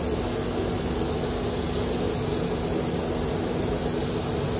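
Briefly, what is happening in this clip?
Steady rush of air in a paint spray booth: the booth's fans running with a constant low hum, together with the hiss of a gravity-feed spray gun spraying paint onto a panel.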